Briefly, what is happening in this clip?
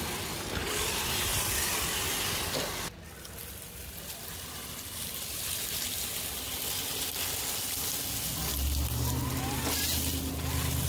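Radio-controlled scale trucks running through mud and water, their motors and tires making dense, steady noise.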